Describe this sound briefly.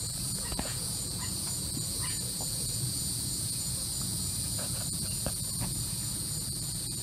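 Steady high-pitched insect chorus, a faint pulsing trill.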